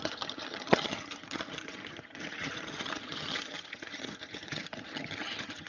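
Clear plastic bag crinkling and rustling as it is handled and pulled open by hand. There is one sharp click about half a second in.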